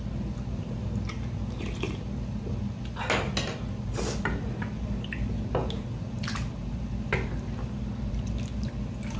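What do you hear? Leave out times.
Slurping of ramen noodles and broth from a small ceramic bowl, with scattered clinks of a spoon and ladle against the bowls. A steady low hum runs underneath.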